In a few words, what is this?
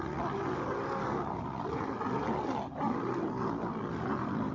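lion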